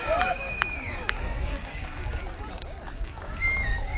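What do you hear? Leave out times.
Spectators and players shouting and cheering, many voices overlapping, after a try in a rugby league match.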